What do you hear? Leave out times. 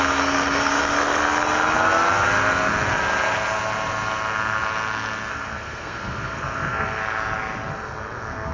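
Challenger II ultralight's engine and propeller running.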